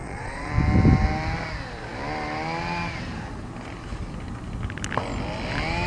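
A small engine revs three times, each rev rising in pitch, holding, then falling away. There is a sharp click near the start.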